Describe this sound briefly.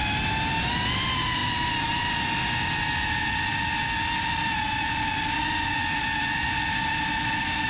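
Motors and propellers of an FPV cinewhoop drone in flight.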